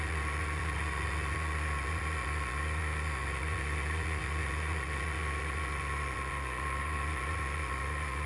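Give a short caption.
Paramotor engine and propeller running steadily in flight, a loud continuous drone.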